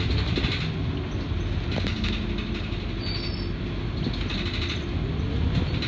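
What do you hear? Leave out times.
Interior of an RTS city transit bus under way: engine and drivetrain rumble over road noise.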